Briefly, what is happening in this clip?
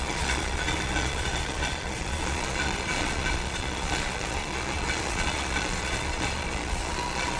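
Covered hopper wagons of a freight train rolling past, a steady rumble of steel wheels on rail. Brief high wheel squeals ring out now and then.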